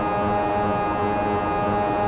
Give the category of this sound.
Sound effects > Other mechanisms, engines, machines